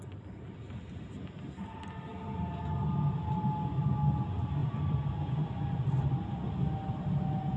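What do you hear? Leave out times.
Tram running, heard from inside the car.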